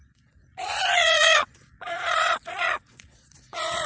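A hen squawking as it is carried, held in the hand by its wings and legs: four loud squawks, the first the longest, starting about a second in.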